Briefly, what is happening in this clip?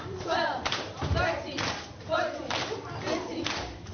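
A group of girls calling out a count together in time with jumping jacks.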